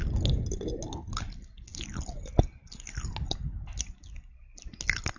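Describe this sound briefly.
Close-miked ASMR mouth sounds: a dense, uneven run of wet clicks, smacks and pops, with a few louder low swells in between.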